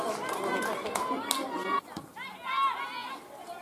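Several voices talking over one another close by, then, after a sudden drop in level about halfway through, high-pitched shouted calls from women footballers on the pitch, with a few sharp knocks in between.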